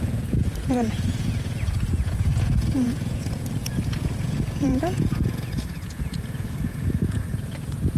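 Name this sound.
monkey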